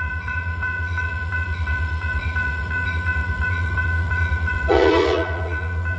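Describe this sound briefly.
A diesel-electric freight locomotive approaches and passes.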